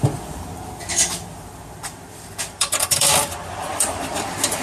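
Scattered light metallic clicks and clinks as the transmission oil pan bolts are handled and started in by hand. The sharpest click comes a little over two and a half seconds in.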